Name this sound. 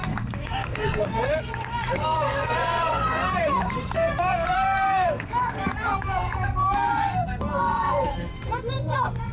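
crowd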